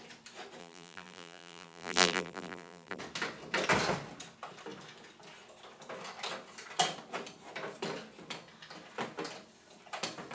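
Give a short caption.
Microwave oven's plastic door-interlock switch block being fitted back into its sheet-metal cabinet: two isolated clicks.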